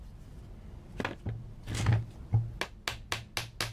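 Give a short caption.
Small hammer driving small nails into a wooden screen frame.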